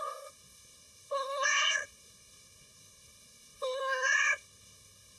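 Domestic cat meowing three times over about five seconds. The second and third meows are louder than the first and rise in pitch at the end.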